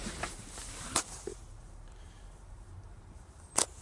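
The middle seat backrest of a Ford Transit's front bench being folded down into a table with cupholders: handling and rustling, with two sharp clicks, one near the middle and one near the end.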